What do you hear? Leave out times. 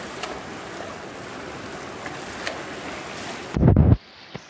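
Pool water splashing and churning from a swimmer doing butterfly strokes, a steady wash of water with small splashes.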